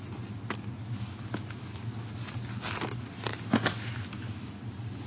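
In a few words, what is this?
room tone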